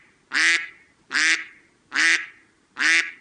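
Five short, evenly spaced waterfowl calls, each a clear pitched call about a third of a second long, with silence between them.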